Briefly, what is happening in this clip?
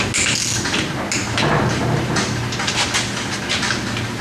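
Ratcheting socket wrench clicking in short, irregular runs as the nuts on a rear drum-brake backing plate are run down and snugged.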